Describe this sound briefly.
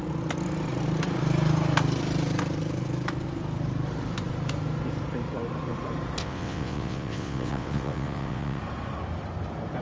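Voices talking over road traffic, with vehicles passing.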